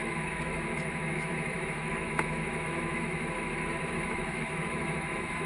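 Case IH tractor's diesel engine running steadily, heard from inside the cab. There is a single sharp click about two seconds in.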